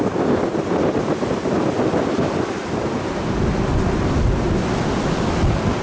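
Wind buffeting the microphone on a ferry's open deck: a loud, steady rushing rumble, with the wash of the sea below.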